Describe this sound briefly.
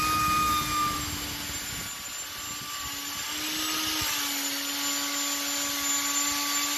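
Triton 3¼ HP plunge router with a 2.5-inch carbide insert flattening bit, riding a router sled and surfacing a cedar slab. It makes a steady motor whine over a hiss of cutting, and the pitch dips and rises again a few times.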